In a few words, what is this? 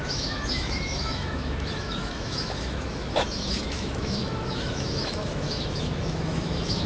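bird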